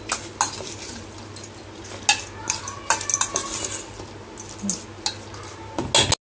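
Metal spoon scraping and clinking against a stainless steel bowl while stirring grated carrot pickle, in irregular strokes. There are a few louder knocks near the end, and then the sound cuts off abruptly.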